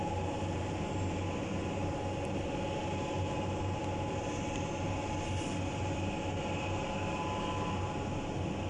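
Steady machine hum and hiss with two faint steady tones, unchanging throughout.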